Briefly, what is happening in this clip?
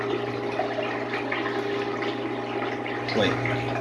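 Miniature model toilet flushing from a plastic-bottle tank: water rushes into the bowl and swirls down, drawing a wad of paper towel into the drain. It is a weak flush that its maker expects may clog for lack of power.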